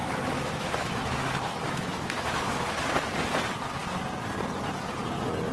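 Wildebeest herd running: a steady rumble of many hooves on the grass.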